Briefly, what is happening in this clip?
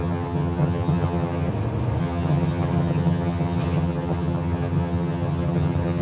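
A steady low rumble with a faint hum running under it, with no change in level, and a few faint light clicks.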